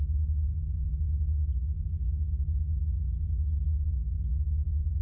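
Steady low rumble of a distant diesel locomotive approaching along the line, with faint high bird chirps above it.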